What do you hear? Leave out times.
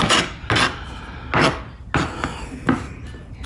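Chef's knife mincing garlic on a plastic cutting board.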